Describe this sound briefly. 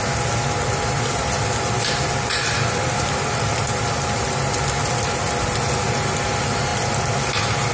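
Garlic, onion and green chilli frying in oil in a stainless steel pot, giving a steady crackling sizzle over a continuous low hum.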